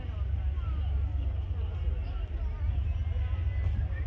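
Background chatter of an outdoor crowd over a steady low rumble, like wind buffeting the microphone.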